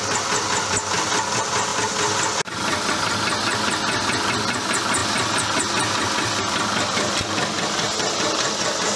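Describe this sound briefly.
Belt-driven electric peanut-chopping machine running steadily while chopping peanuts: a dense, even mechanical noise.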